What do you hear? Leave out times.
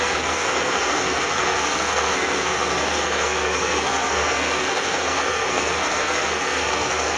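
Metal lathe running with a knurling tool's wheel rolling against a spinning cast aluminium workpiece during a knurling pass; a steady, unbroken mechanical noise with a low hum under it.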